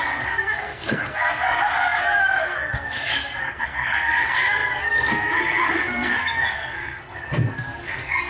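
A rooster crowing and chickens clucking, with several sharp knocks of a cleaver on a wooden chopping board, the heaviest about three quarters of the way through.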